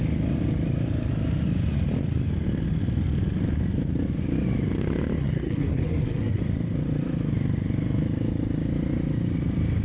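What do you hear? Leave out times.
Trail motorcycle engine running steadily at low trail speed, with clatter from the bike bouncing over a rough, rutted dirt track, heard close up from the rider's helmet.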